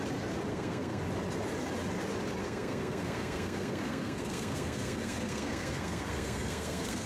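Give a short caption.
Freight train cars (boxcars and a centerbeam lumber flatcar) rolling past at close range: a steady rumble and clatter of steel wheels on the rails.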